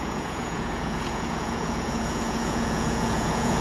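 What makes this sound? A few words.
diesel train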